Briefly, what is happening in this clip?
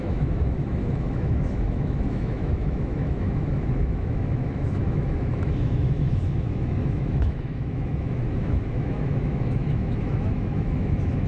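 Airliner cabin noise during the landing rollout: a loud, steady rumble from the engines and the wheels running on the runway.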